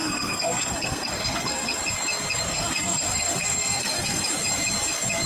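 Small electric motor of a homemade model car running with a steady high whine and a fast, even ticking, over the hiss of water churned up as it drives through the water.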